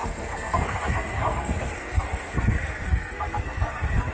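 Electric passenger train pulling away down the line, its wheels rumbling and knocking irregularly over the track. The sound fades toward the end.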